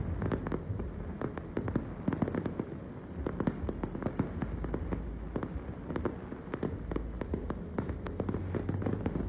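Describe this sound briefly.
Fireworks display: aerial shells bursting one after another in rapid succession, a dense, unbroken run of booms and bangs.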